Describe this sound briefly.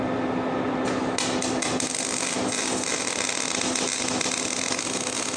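MIG welding arc from an ESAB Migmaster 250 crackling steadily as a bead is run.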